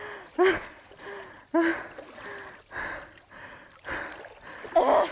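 Shallow water sloshing and splashing as people wade and grab at fish by hand, over running stream water, with short loud events about once a second. Some of these carry short voice-like grunts of effort.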